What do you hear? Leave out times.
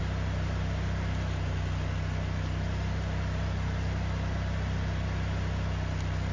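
Stick welding arc crackling and sizzling steadily as a bead is laid into the cracked steel of a mower deck, over the steady drone of an engine running at idle.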